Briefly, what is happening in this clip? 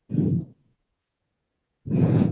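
A speaker's breaths close to the microphone during a pause in speech.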